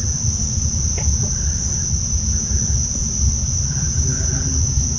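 Night insects, crickets, chirring in one steady high-pitched chorus, faint, with a low rumble underneath.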